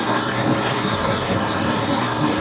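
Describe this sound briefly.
External dental oral suction unit running with a steady rushing hum.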